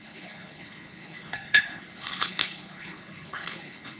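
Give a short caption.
Metal spoon clinking and scraping against a plate and the food while eating.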